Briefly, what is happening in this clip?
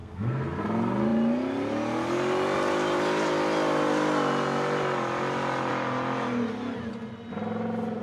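Off-road truck-trial prototype's engine running under load as it crawls over rough ground.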